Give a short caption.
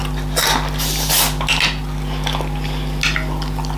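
Close-up mouth sounds of people eating fufu and okra soup with their hands: scattered short wet smacks and clicks of chewing and finger-licking, over a steady low hum.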